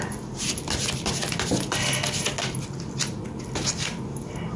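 A deck of tarot cards being shuffled by hand: irregular quick clicks and light rustling of cards sliding against each other.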